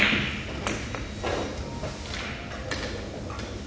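Billiard balls knocking together on a carom billiards table: one sharp, loud click with a short ring just as the shot is played, then a few fainter knocks as the balls roll on.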